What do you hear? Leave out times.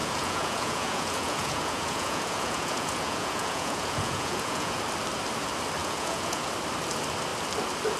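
Heavy rain falling steadily, a dense even hiss with no let-up.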